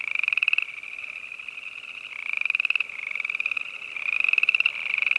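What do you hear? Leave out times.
Boreal chorus frogs calling in chorus.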